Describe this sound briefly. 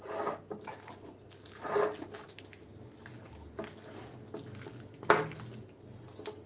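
Bare hand squishing and kneading raw chicken pieces in a wet spice-and-egg marinade in a glass bowl.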